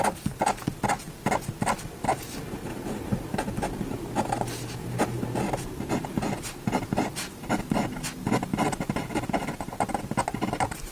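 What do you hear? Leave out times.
Sakura Pigma Micron fineliner pen drawing on paper: a dense run of quick taps and scratches as the nib dashes out many short strokes, with a few brief pauses.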